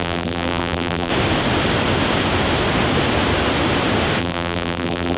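Small waterfall spilling over a rock ledge into a pool: a steady, even rush of falling water.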